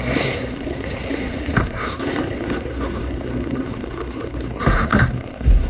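Small handling noises at a hobby workbench: light scraping and rustling with a few small clicks, then a cluster of louder taps and knocks near the end, as a tiny model leaf is placed with tweezers.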